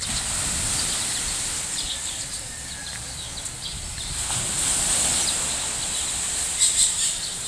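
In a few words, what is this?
birds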